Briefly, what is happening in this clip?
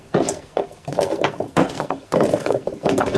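Oyster shells clacking and scraping on a wooden table as live oysters are sorted and counted into piles by hand: a rapid, irregular run of hard clicks and knocks over a steady low hum.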